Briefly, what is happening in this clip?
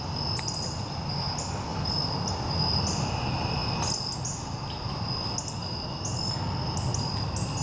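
Evening insect chorus.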